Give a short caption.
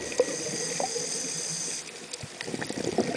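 Scuba diver breathing through a regulator underwater.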